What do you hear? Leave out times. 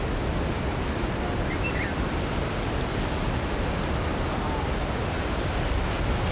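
Steady outdoor valley ambience: a breezy, rumbling noise bed with a faint high steady insect trill, and a handful of brief, faint bird chirps scattered through it.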